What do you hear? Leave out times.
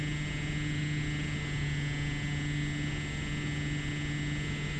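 Slowstick RC plane's electric motor and propeller running at high throttle: a steady whine over propeller buzz.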